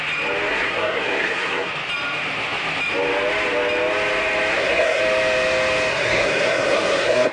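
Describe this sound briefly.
Reading & Northern 425, a Baldwin steam locomotive, sounding its chime steam whistle in four blasts, long, long, short, long: the grade crossing signal.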